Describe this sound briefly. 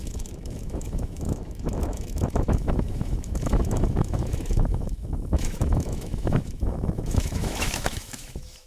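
Mountain bike ridden fast down a dirt forest trail: tyres rumbling and the bike rattling over roots and bumps, growing louder as speed builds.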